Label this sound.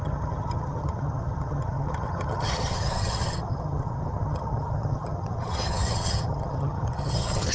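fishing reel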